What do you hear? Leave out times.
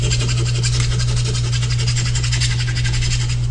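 Small hand file scraping along copper bus bars, scuffing off the oxidation to leave shiny spots so the solder will flow and stick. It comes in runs of strokes broken by several short pauses, over a steady low hum.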